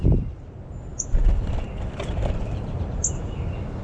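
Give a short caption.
Wild birds calling.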